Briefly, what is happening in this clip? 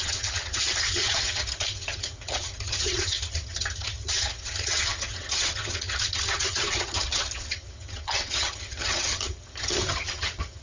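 Foil trading-card pack being torn open by hand, the wrapper crinkling and crackling in short irregular bursts.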